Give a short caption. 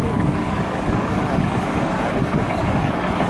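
Large crawler bulldozer's diesel engine running steadily under load, with irregular clanks and rattles from the machinery.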